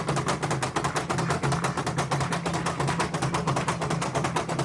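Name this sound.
drums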